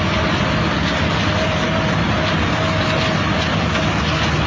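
Case IH Steiger articulated tractor's diesel engine running steadily under heavy pulling load, a deep drone with a steady whine on top, as it tows a stuck tractor and planter out of mud.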